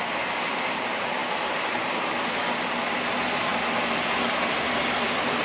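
Monarch 10EE lathe running under its inverter drive with the spindle at about 2,000 RPM: a steady whirring, hissing running noise with a faint constant hum.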